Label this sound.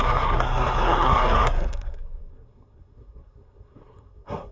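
drill press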